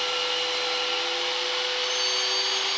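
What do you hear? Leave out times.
Benchtop table saw running and ripping a taper along a wooden strip held in a taper jig: a steady motor whine with the hiss of the blade cutting.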